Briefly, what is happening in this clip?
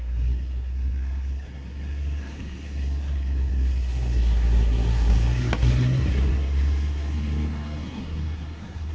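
A car passing along the street.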